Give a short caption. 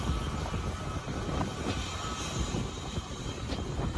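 Airplane engines running: a loud, steady, rough rumble with a faint high whine above it.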